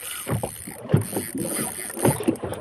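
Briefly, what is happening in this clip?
Rod, reel and small boat working during a fight with a big tuna: irregular knocks and creaks as the rod is pumped.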